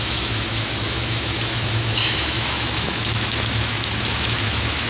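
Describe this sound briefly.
Steady rain falling on a wet paved road and open ground: an even hiss, with a steady low hum underneath.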